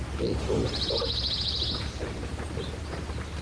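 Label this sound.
pig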